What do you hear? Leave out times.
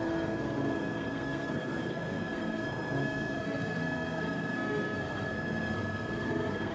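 Helicopter in flight heard from inside the cabin: a steady rush of turbine engine and rotor noise, with a constant high whine over it.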